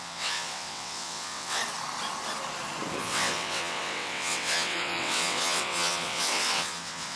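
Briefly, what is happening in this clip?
Traxxas E-Revo 2.0 RC monster truck driving over skatepark ramps: its electric motor whines up and down as it is throttled, with repeated knocks and bangs as the truck lands and strikes the ramps.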